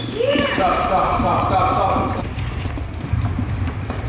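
High-pitched children's voices calling out in a reverberant gymnasium, over scattered taps and thuds of footsteps and a soccer ball on the hardwood floor.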